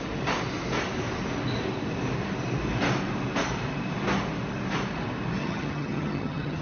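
NYC subway train of R142-series cars rolling into the station and slowing, with a steady rumble and wheels clacking over rail joints about twice a second, the clacks spacing out a little as it slows.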